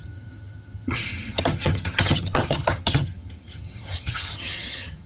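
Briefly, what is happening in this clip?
Scattered small knocks, taps and rustles in a small room, in irregular clusters.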